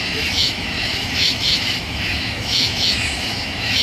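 Insects chirping in short, high, buzzy pulses that repeat about once a second, some in close pairs.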